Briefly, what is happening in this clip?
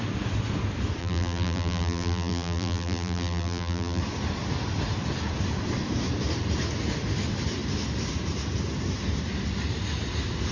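Freight train's tank cars, covered hopper and boxcars rolling past close by: a steady noise of steel wheels running on the rails.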